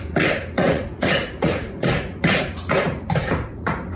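Two knives cutting butter into dry ingredients in a plastic mixing bowl: a steady run of quick strokes, about two to three a second, stopping at the very end.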